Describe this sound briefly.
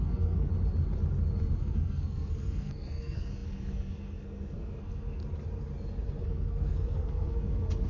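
Steady low road and engine rumble inside a moving car's cabin.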